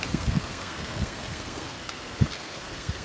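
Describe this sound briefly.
A steady hiss with scattered faint ticks and a few dull low thumps.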